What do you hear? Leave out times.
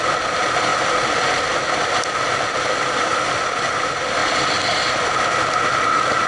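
Motorcycle running steadily along a road, its engine drone mixed with a rattling, clicking mechanical noise and a few sharp clicks.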